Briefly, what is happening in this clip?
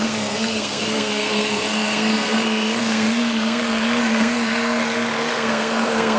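Dodge Ram pro mod diesel pickup pulling a sled at full throttle. The engine is held at high, steady revs with a thin high whine above it.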